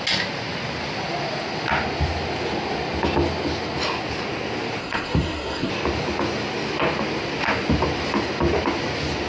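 Wooden rolling pin knocking and clicking against a round wooden board while kachori dough is rolled out, in scattered irregular taps.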